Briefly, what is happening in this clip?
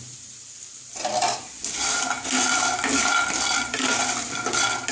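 Wooden spatula stirring hard, sun-dried urad-dal dumplings (bori) around a nonstick kadai as they fry in a little mustard oil, with rapid knocks and scrapes of the dumplings and the spatula against the pan.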